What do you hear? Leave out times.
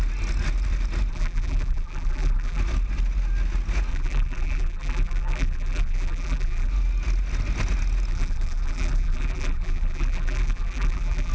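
Motorcycle cruising at steady road speed: a continuous low engine drone mixed with heavy wind rumble on the microphone, with no change in pace.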